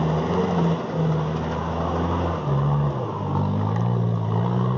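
Engine of an off-road 4x4 working hard as it drives up a loose sand slope. The pitch holds steady, drops a little under three seconds in, then rises and falls as the throttle changes.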